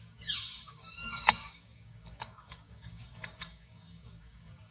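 Baby macaque squealing: a short high cry about half a second in, then a longer pitched squeal peaking around one and a half seconds in. Several sharp crackles follow from the dry leaf litter.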